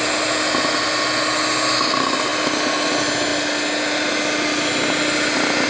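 Electric hand mixer running at a steady speed, its twin beaters whirring through cake batter in a steel bowl.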